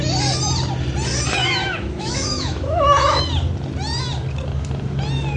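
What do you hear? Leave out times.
Newborn kittens and their calico mother cat meowing: many short, high cries that rise and fall, often overlapping.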